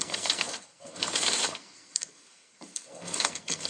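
Domestic sewing machine stitching a short seam in stop-start runs while backstitching: two brief runs, a pause of about a second, then steady stitching from about three seconds in.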